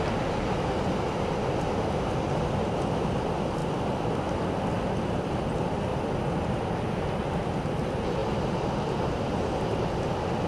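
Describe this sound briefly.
Ocean surf breaking on a sandy beach: a loud, steady rush of noise, heaviest in the low end, with little rise and fall.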